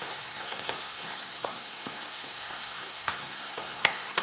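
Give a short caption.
Ground pork and onion frying in a pan: a steady sizzle, with frequent sharp clicks and scrapes as a spoon and a wooden spatula stir the meat.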